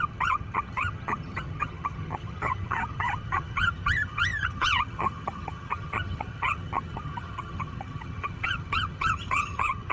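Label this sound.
puppy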